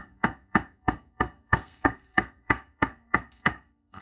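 Nylon-faced jeweller's hammer striking metal wire against a granite slab, about a dozen even taps at roughly three a second. The wire's tip is being flattened and spread into a paddle.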